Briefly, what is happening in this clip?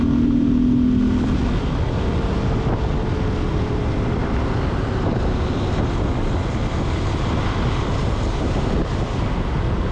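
Yamaha Lander 250's single-cylinder four-stroke engine running under way, its note swelling several times as the throttle opens, under a heavy rush of wind over the microphone.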